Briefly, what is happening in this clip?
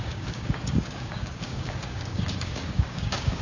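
Hoofbeats of a horse cantering on the soft dirt footing of an indoor arena: faint, irregular thuds.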